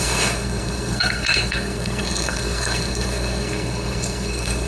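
Plastic handheld lemon squeezer being handled, with a few sharp clicks about one and a half seconds in, then faint drips of lemon juice falling into a saucepan of sauce.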